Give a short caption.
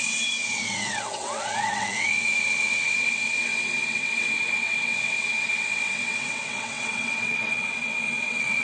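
JMS60 colloid mill running with a steady high whine, while sesame seeds pour into its stainless steel hopper with a hiss.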